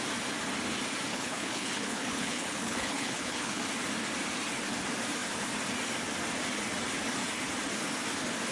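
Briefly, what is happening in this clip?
Rotary bottle-filling machine running: a steady, even mechanical hum and hiss with no separate clanks or pauses.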